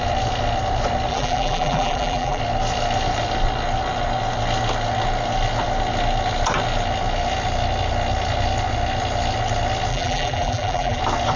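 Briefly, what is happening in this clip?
A pump runs with a steady hum, drawing a vacuum on the A/C service hoses. Over it come a few sharp clicks as a quick-connect coupler is worked onto the car's A/C service port.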